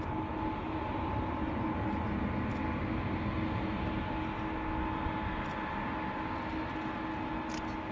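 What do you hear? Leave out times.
A Boeing 777-200ER's twin Pratt & Whitney PW4000-series turbofans running at low taxi thrust as the jet lines up for takeoff: a steady rumble and hiss with a steady whine over it.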